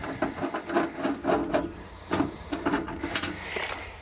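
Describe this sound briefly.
Irregular clicks, taps and scraping against the air-conditioning condenser's metal cabinet.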